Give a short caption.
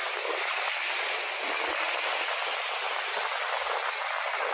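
Ocean surf washing on the beach, a steady rushing hiss mixed with wind.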